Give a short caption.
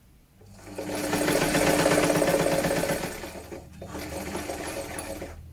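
Vintage electric sewing machine stitching through fabric in a stay-stitch line.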